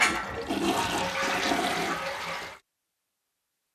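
Toilet flushing: a steady rush of water that starts suddenly just after the beginning and cuts off abruptly after about three seconds.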